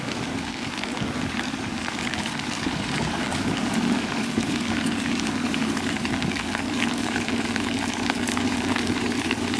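A Formula Offroad car's engine running with a steady drone, overlaid by continuous crackling and pattering.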